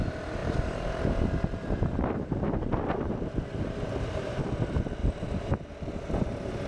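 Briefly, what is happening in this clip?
Motor scooter riding along, its small engine running with a wavering note under heavy wind rumble on the handlebar-mounted microphone.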